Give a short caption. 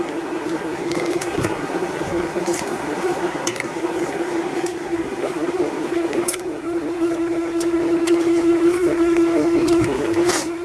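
Close-miked wet chewing and lip smacking as a person eats chicken curry by hand, with scattered sharp clicks. A steady hum runs underneath.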